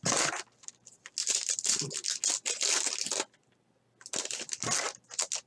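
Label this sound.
card pack wrapper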